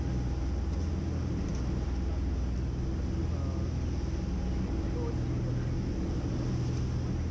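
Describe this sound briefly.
Sportfishing boat's engine running steadily underway, a loud constant drone with a thin steady whine above it, over the rush of the wake.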